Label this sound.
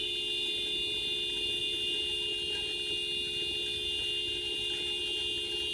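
vehicle horn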